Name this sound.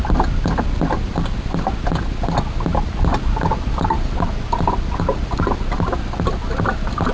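pouring liquid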